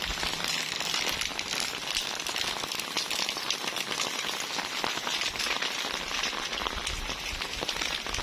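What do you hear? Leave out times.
Steady rain falling on the ground and vegetation, an even hiss made up of dense, fine drop impacts.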